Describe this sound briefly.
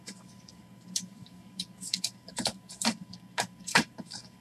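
Trading cards being handled, sorted and set down in stacks on a table: faint, irregular light clicks and taps.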